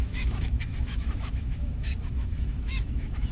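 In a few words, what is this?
finch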